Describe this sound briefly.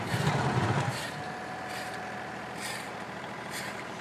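John Deere 2038R compact tractor's diesel engine running steadily while the front loader works fill dirt.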